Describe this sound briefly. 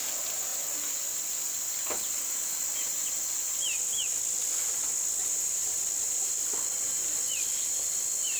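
Steady high-pitched shrilling of insects, like crickets or cicadas, with scattered sharp clicks and rustles as leaf strips and bamboo are handled, and a few short chirps.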